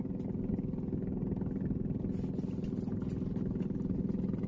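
A boat's engine running steadily at an even speed, with a fast, regular pulsing.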